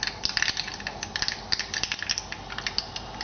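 Urad dal and mustard seeds frying in hot sunflower oil in a kadhai, tempering for a chutney: a steady sizzle with many rapid, irregular crackles and pops.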